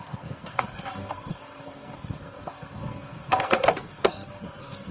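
Light plastic clicks and rattles as an air fryer's drawer and basket are handled, then a burst of clattering about three seconds in as the drawer is slid into the Xiaomi air fryer, ending in a sharp clack as it seats. Two short high-pitched beeps follow near the end.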